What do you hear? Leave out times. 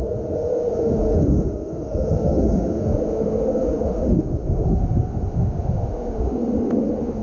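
Muffled, churning underwater water noise picked up by an action camera in its waterproof housing as it is carried through the sea during a snorkelling dive; the sound is dull and low, with almost nothing high-pitched.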